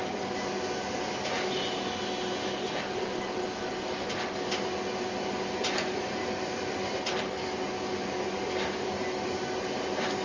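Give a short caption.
HP Designjet 5000ps large-format inkjet printer printing.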